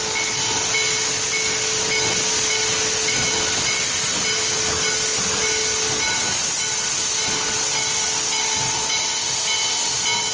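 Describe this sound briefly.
Steam hissing from the open cylinder cocks of Western Maryland 1309, a 2-6-6-2 Mallet steam locomotive, as it passes at close range: a loud, steady rush.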